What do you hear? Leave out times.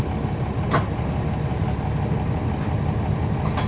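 Cummins ISL9 diesel of a NABI 40-SFW transit bus running steadily, heard from inside the bus.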